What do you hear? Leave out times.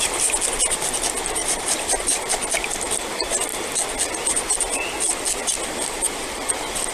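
A small creek running steadily, with close scratchy scraping and many quick ticks as a knife cleans a trout.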